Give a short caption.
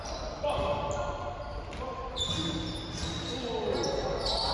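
Basketball bouncing on a hardwood gym floor during play, with players' voices and calls echoing through a large gym hall.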